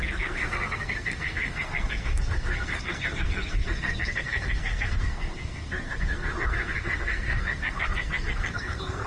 Liben Docks flooded - Frogs feast
During the flood the voices of frogs where reaching the bridge..
Česko, European Union